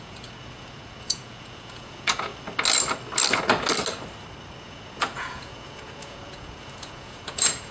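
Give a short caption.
3/8-inch drive ratchet wrench with a 14 mm socket tightening the mower's rear wheel bolt: scattered light metal clicks.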